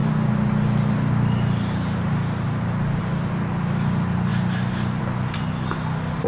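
A steady low mechanical hum that fades out just before the end, with a few faint clicks and small knocks in the last two seconds.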